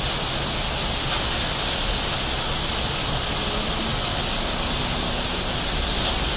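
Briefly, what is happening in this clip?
Steady rain falling on wet pavement and gravel: a dense, even hiss that holds its level throughout.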